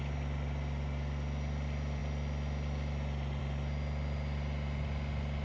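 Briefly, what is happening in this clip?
Kubota sub-compact tractor's three-cylinder diesel engine running at a steady speed while the tractor is driven slowly over gravel.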